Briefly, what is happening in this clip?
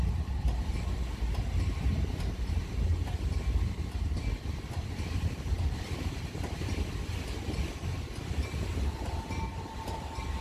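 Diesel Caltrain Gallery train heard from inside its leading cab car while running: a steady low rumble of wheels on rail.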